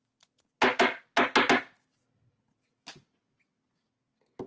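Five quick, sharp knocks on a hard surface within about a second, followed by two fainter clicks later on.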